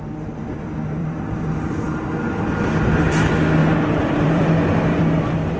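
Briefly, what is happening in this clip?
A WAG7 electric locomotive hauling loaded BOXN open wagons passes at speed.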